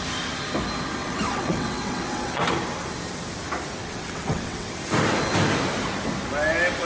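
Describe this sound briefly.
Industrial paper guillotine cutter running.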